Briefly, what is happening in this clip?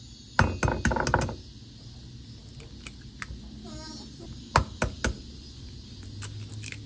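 A plastic rice paddle scraping and tapping against a stainless steel bowl as rice is mixed, with scattered clicks.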